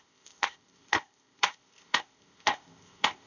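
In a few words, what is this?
batoning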